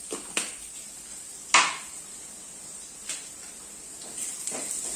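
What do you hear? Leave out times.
A steel spoon clinking a few times against a metal kadai, one clink much louder than the rest.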